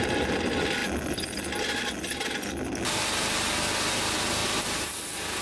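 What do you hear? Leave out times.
Drill press running with a twist bit cutting through a steel blank.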